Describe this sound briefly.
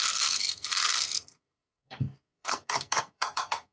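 Plastic toy fruit handled and cut apart with a wooden toy knife on a wooden board: two scraping rubs.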